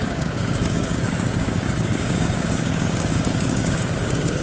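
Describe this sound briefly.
Trike engine running while riding.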